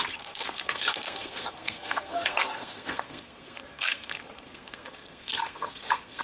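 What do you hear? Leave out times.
Vegetables being cut on a bonti, a curved blade fixed upright.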